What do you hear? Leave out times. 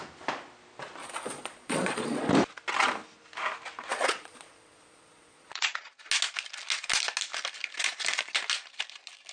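Plastic and cardboard packaging of a Dremel flex shaft being handled and opened: irregular crinkling and crackling in bouts, with short pauses.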